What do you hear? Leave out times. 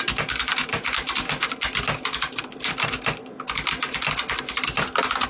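Fast typing on Akko wireless mechanical keyboards, switching between the 65% 3068 with tactile Akko Orange switches and the 75% 3084 with tactile Gateron Orange switches. The key presses run as a dense, steady clatter.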